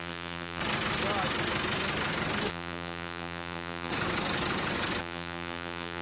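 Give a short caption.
Fiat 640 tractor's diesel engine running steadily while the tractor is loaded onto a truck bed.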